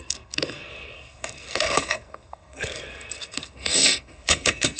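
A metal spoon scraping cooked rice out of an aluminium pot and clinking on a metal camp plate, with scattered sharp clicks, then a quick run of taps near the end.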